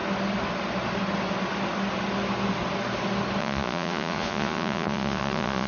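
Steady hum of aquarium pump and filter equipment, with a constant low tone, and a single sharp click about four and a half seconds in.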